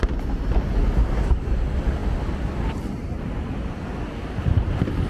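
Wind rumbling and buffeting on the microphone, an uneven low roar with a few faint clicks.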